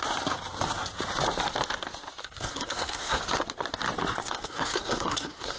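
Old paper and deteriorated packing material rustling and crinkling as it is handled in a box, with many irregular sharp clicks and scrapes.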